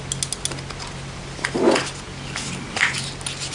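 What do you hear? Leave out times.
Scattered small metallic clicks and taps of a screwdriver working the screws and metal clips that hold the air filter onto a Villiers S10 carburettor body.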